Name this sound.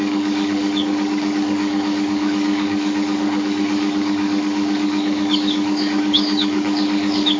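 chick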